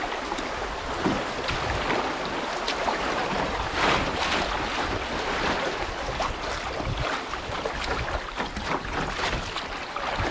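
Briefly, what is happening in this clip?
River water rushing through a shallow riffle around a canoe's bow, a steady noisy wash, with a few brief knocks now and then.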